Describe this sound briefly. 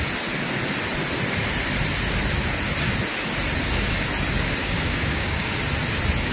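Steady hiss of an automatic touchless car wash machine at work.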